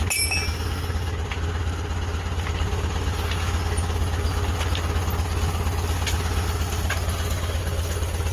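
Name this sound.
forklift engine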